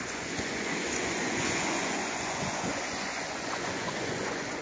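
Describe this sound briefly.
Small sea waves washing onto a sandy beach.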